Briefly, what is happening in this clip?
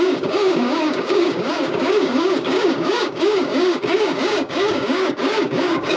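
Metal drain-snake cable clicking and scraping as it is fed and pulled through a kitchen sink drain pipe.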